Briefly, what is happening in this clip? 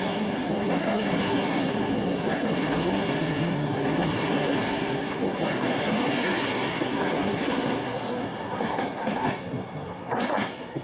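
Avanti West Coast Class 390 Pendolino electric multiple unit passing through close by.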